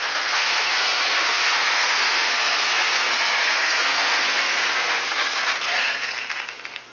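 Studio audience applauding, the applause dying away near the end.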